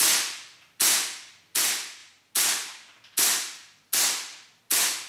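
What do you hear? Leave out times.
KC-02 gas blowback airsoft carbine with its stock bolt, firing green gas semi-automatically.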